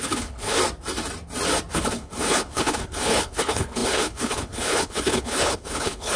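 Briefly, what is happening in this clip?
Bow saw cutting through a log in quick, even back-and-forth strokes.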